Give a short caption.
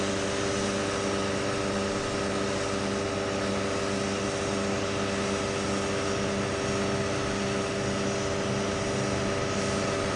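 Truck engine running steadily at a fixed speed, with a steady whine, driving the hydraulics of a Palfinger PK32080 articulating crane as its boom moves.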